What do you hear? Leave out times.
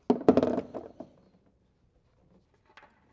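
Hand-work noises in a car's engine bay.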